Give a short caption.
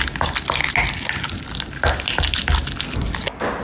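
Wooden spoon stirring a thick Greek yogurt sauce in a glass bowl.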